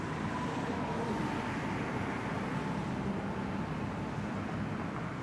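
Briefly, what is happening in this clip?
A heavy engine running steadily amid outdoor vehicle noise, with a faint whine that drifts a little in pitch.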